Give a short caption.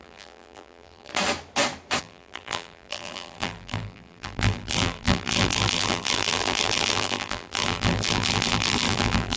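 Optima Elite manual portable typewriter being typed on: rapid runs of sharp keystrokes as the typebars strike the platen, in several bursts with short pauses between them. A few softer clicks come first as the paper is rolled in.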